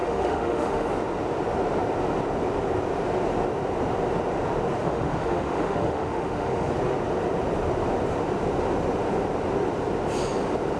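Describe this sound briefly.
R62A subway car on the 1 train running through the tunnel, heard from inside the car: a loud, steady rumble of wheels on rail.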